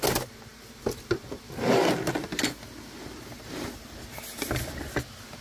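Handling noise: a diagnostic tablet and its hard plastic carrying case being shifted, with a series of clicks and knocks and a short rustle about one and a half seconds in.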